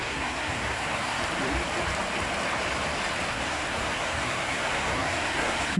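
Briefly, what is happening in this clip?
Water pouring from inflow pipes into concrete trout-farm raceways.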